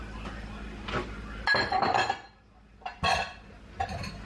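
Kitchenware clinking: two sharp clinks about two seconds in and another a little over three seconds in, over a faint steady background.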